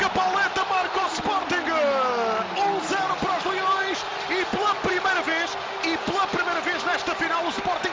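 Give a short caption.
Indoor arena crowd cheering and shouting to celebrate a goal, many voices at once.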